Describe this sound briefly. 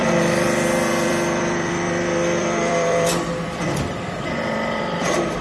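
Hydraulic metal-chip briquetting press working as its ram presses aluminium chips into the mould.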